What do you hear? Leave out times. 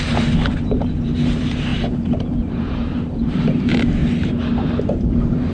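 Water lapping against the plastic hull of a Hobie Outback pedal kayak, with scattered small knocks and clicks, over a steady low hum.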